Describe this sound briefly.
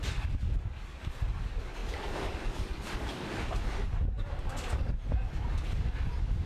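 Wind buffeting the microphone outdoors: a low, gusting rumble that rises and falls throughout, with a fainter rushing noise above it.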